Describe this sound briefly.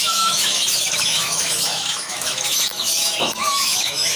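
Many caged songbirds chirping and twittering at once, a dense, continuous high-pitched chatter with a few lower whistled calls mixed in.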